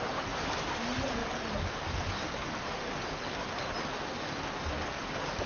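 Steady rushing hiss of flowing water.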